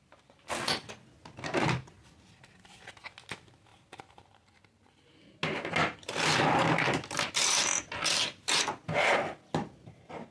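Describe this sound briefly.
Clear plastic bag crinkling and rustling while small hard-plastic toy kitchen pieces clatter and knock together as they are unwrapped and tipped out.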